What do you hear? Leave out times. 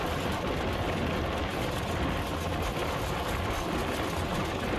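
International Harvester 321 combine harvester running as it drives along a dirt track: a steady engine-and-machinery drone heard from the driving seat.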